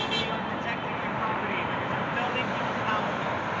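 Steady city traffic noise, with faint distant voices.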